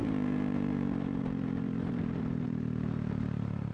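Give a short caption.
Yamaha Aerox 155 scooter's single-cylinder engine running loud through an aftermarket header and Corse Italian Performance carbon slip-on exhaust, revved up several times.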